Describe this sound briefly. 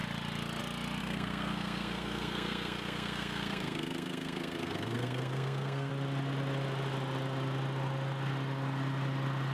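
A few sharp clicks.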